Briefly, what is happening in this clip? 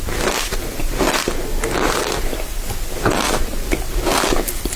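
Frozen matcha ice crunched and chewed close to the microphone.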